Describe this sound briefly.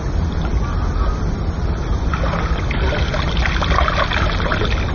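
Water splashing and sloshing in the shallows in a few irregular bursts as a pike is drawn into a landing net and lifted out, over a steady low rumble.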